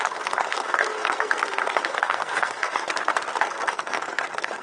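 Crowd applauding, many hands clapping densely and steadily.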